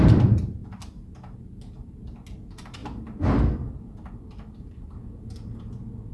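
Typing on a computer keyboard: a loose patter of keystroke clicks. Two louder, half-second rushes of low noise stand out, one just after the start and one about three and a half seconds in.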